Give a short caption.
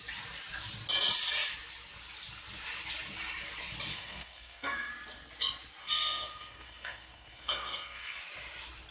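Metal spatula scraping and clanking against a metal wok as sliced shallots, onion, ginger and garlic sizzle in it. The clanks come at irregular intervals over a steady sizzle.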